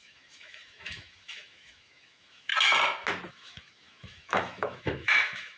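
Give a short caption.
Irregular scuffs, rustles and soft knocks of a cat pouncing and scrambling on a cloth-covered bed.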